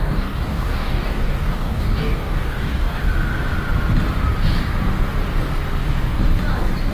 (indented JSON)
{
  "title": "Xiangshan Station, Hsinchu City - The old little station",
  "date": "2017-01-16 12:23:00",
  "description": "The old little station, In the station hall, Train traveling through",
  "latitude": "24.76",
  "longitude": "120.91",
  "altitude": "6",
  "timezone": "GMT+1"
}